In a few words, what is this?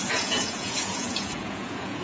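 sizzling oil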